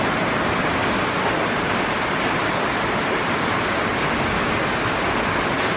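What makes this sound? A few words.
rain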